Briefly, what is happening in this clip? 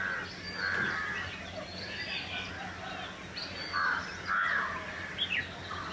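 Birds calling: many short, scattered calls and chirps from several birds, faint.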